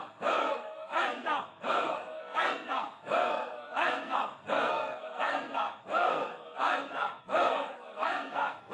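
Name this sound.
chanting group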